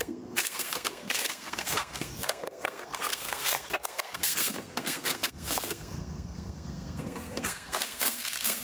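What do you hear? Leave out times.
Close-up handling noises: a quick string of clicks, taps and knocks of hard plastic storage boxes being picked up and slotted into a drawer, with some rustling.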